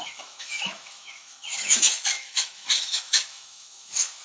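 Plastic bag crinkling and rustling in irregular short bursts as it is rubbed and moved over a horse, loudest and most continuous about one and a half to three seconds in.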